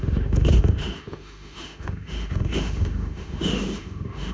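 Domestic cat purring right up against the microphone, in two stretches with a short pause between. About a second in, a loud bump of fur or face against the microphone.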